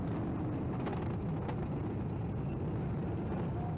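Steady low rumble of motorcycle engines.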